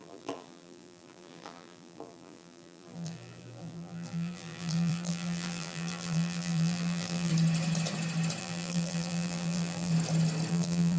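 A 1920s Ilg 20-inch exhaust fan starting up about three and a half seconds in: its motor comes on with a steady hum and the fan spins up, growing steadily louder, with a fast rattling tick running over the hum.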